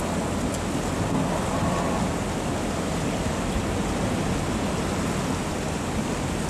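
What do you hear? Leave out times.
Wind buffeting the microphone as a steady, rumbling hiss, over the running engine of a truck-mounted crane.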